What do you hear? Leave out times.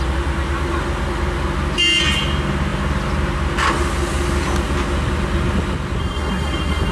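Plasser & Theurer Duomatic 09-32 CSM track tamping machine running, its diesel engine a steady low drone.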